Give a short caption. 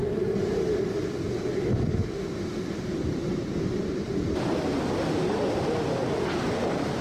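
Hurricane eyewall wind and driving rain buffeting a vehicle: a loud, continuous rush with a wavering howl and wind noise on the microphone.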